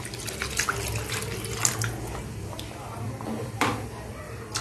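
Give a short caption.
Water poured into a pan of curry gravy, splashing and trickling, with a few light clicks over a steady low hum.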